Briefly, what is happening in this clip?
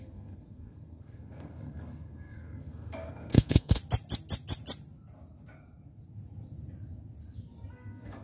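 Velvet-fronted nuthatch calling in five bursts of rapid, high, evenly repeated chips.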